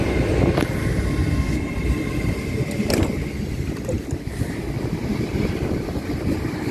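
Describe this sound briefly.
Hitachi Class 800 bi-mode train pulling away on its underfloor diesel engines.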